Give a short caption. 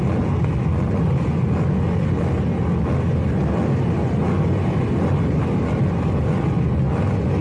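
Many motorcycle engines running at once as their riders rev them, a loud continuous low rumble with overlapping revs rising and falling in pitch.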